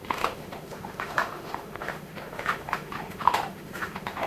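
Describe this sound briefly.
Dog crunching dry treats that it noses out of a treat-dispensing ball, with irregular small clicks and knocks on a laminate floor.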